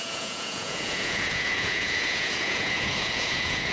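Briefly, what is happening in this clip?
F-16 fighter jet engines running at idle: a steady high-pitched turbine whine over a rushing hiss. The whine's pitch and the low rumble jump abruptly a few times.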